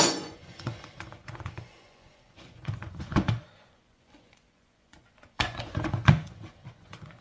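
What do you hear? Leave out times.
Knocks, thunks and clatter of a hand blender's plastic chopper bowl and lid being handled and fitted together on a kitchen worktop, in three bouts.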